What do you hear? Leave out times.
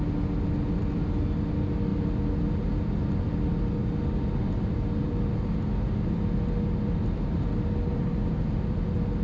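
Airbus A319 cabin noise during the approach: steady rushing air and engine hum, with a few steady droning tones.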